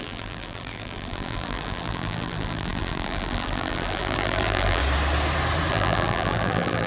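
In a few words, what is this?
bus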